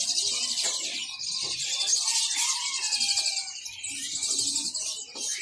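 Many small caged birds chirping and twittering at once, a dense, high-pitched chatter of rapidly repeated calls.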